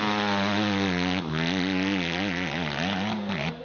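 Dirt bike engine running hard at high revs as the bike climbs. About one and a half seconds in, the pitch starts wavering up and down as the throttle is worked, and the sound breaks off near the end.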